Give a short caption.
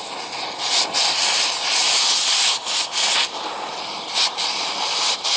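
Oxy-fuel cutting torch hissing steadily as it cuts through the steel around a semi truck fifth wheel's mounting pin, with frequent sharp pops and crackles from spattering molten slag.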